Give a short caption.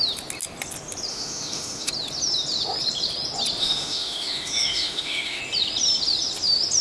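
Small birds chirping in quick repeated calls, with scattered clicks and taps of a small knife peeling garlic cloves over metal bowls; a few taps ring briefly.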